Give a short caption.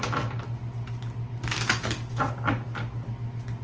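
Tarot cards being shuffled and handled: several short runs of quick card clicks and flicks.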